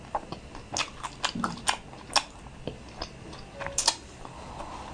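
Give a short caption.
Biting into and chewing a frozen chocolate-coated pink donut-shaped sweet.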